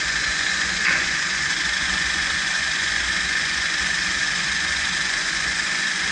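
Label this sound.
metal parts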